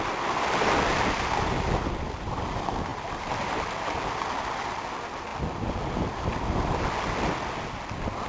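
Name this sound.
ocean waves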